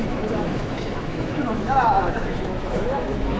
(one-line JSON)
{"title": "Perugia, Italy - open restorant in front of umbria hotel", "date": "2014-05-23 13:25:00", "latitude": "43.11", "longitude": "12.39", "altitude": "480", "timezone": "Europe/Rome"}